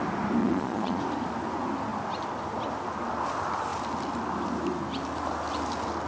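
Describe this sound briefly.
Steady highway traffic noise, with short bird chirps now and then.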